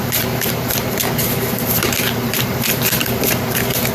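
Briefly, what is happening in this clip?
Tarot deck shuffled by hand.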